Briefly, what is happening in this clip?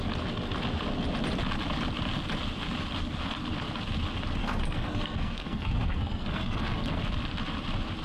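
Wind rumbling over the microphone and mountain-bike tyres rolling over a dirt trail, with scattered sharp clicks and rattles.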